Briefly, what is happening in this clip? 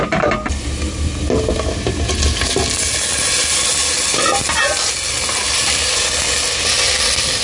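Meat and onions frying in a metal pot over an open wood fire.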